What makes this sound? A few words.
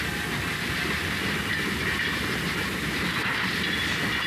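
steam locomotive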